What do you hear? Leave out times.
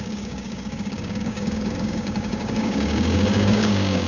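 Suzuki 30 hp outboard motor being cold-started.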